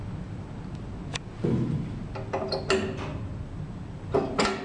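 A sharp click about one and a half seconds in as the lift call button is pressed and lights up. A few more mechanical clicks and clunks follow, in two clusters, the first with a brief low rumble, as the old Schlieren traction lift responds to the call.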